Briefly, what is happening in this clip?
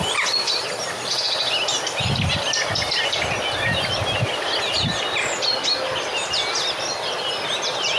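Several songbirds chirping and trilling, many short overlapping calls throughout, over a steady outdoor background hiss.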